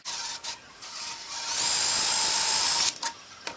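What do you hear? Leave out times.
Cordless drill boring a dowel hole into olive wood.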